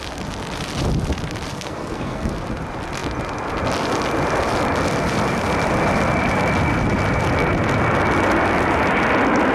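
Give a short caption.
Airbus A330-200's two jet engines at go-around thrust as it climbs away overhead.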